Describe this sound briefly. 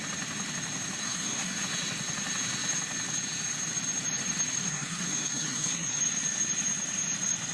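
Boeing CH-47 Chinook tandem-rotor helicopter running loudly, its twin turboshaft engines giving a steady high whine over a low, even rumble.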